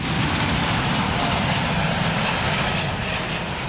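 Jet airliner's engines at takeoff, a steady full rush of noise that swells in at the start and eases off a little near the end.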